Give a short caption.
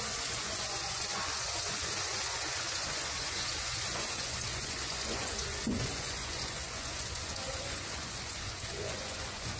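Fu yung hai egg-and-vegetable mixture hitting hot oil in a frying pan.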